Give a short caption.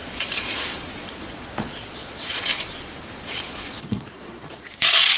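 A bundle of used steel bicycle spokes handled, with faint metallic clinks and rustles.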